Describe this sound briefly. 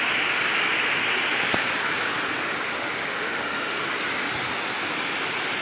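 Shallow rocky stream running and spilling over low rock ledges in a small cascade.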